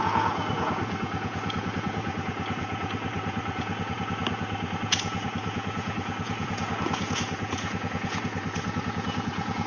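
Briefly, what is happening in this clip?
Polaris 500 HO ATV's single-cylinder four-stroke engine idling steadily.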